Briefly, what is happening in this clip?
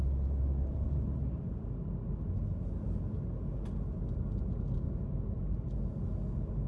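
A car pulling away from a stop.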